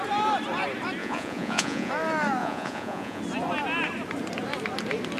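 Shouts and calls from players and spectators across an open soccer field, over a low murmur of voices, with a few sharp knocks about one and a half seconds in and again near the end.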